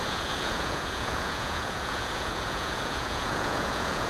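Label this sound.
wind noise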